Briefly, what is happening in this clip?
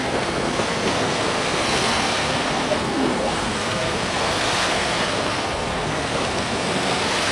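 Fountain jets spraying and splashing back into a lake.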